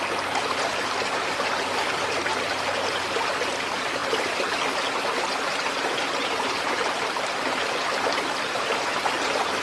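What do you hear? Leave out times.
Small shallow creek flowing over stones, a steady rush of running water with small splashy flickers in it.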